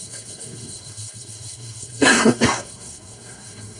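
A whiteboard duster wiping marker writing off the board, in two loud short strokes a little over two seconds in.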